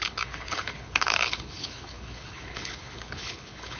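Small scissors snipping through glossy magazine paper in a few quiet cuts, the clearest about a second in.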